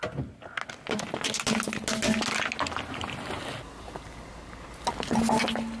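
Sharp cracks and crunches of small objects being crushed under a car tyre: plastic toy bricks cracking, then stamped metal tins crunching flat in two loud cracks near the end. A short steady hum runs under the crushing.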